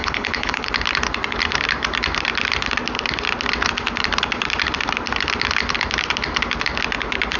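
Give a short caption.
Fast typing on a custom mechanical keyboard: a KBDFans Tiger80 with Zenclack Turbulence tactile switches on a polycarbonate plate, gasket-mounted, with GMK keycaps and a tape mod.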